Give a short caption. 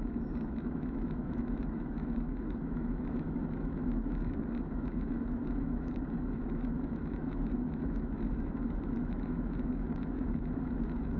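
Steady wind and road rumble on a bike-mounted camera as a road bike is ridden fast, with one sharp click late on.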